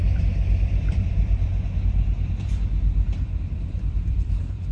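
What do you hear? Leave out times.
GHE T1 narrow-gauge diesel railcar moving away, its low rumble fading slowly, with a few faint clicks.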